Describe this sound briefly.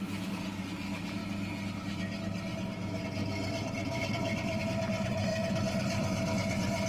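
1970 Pontiac GTO's V8 engine idling steadily, with no revving.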